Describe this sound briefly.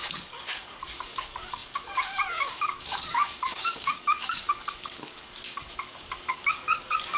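Three-week-old puppies whimpering.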